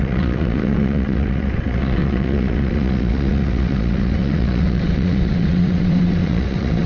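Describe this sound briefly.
Diesel engine of a JCB telehandler running steadily, its pitch rising and falling a little as it works the load.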